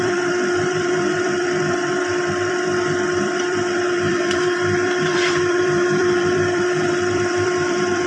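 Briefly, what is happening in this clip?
Stir-fry sizzling and sauce bubbling in a wok, with a spatula clicking against the pan now and then, over a loud steady hum.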